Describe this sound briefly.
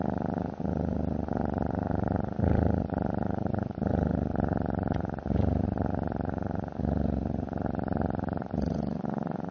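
A domestic cat purring steadily, the purr swelling and easing in rhythmic pulses with each breath.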